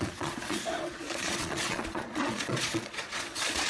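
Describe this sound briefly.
Scissors cutting and scraping through packing tape on a cardboard shipping box, with repeated knocks and clicks on the cardboard.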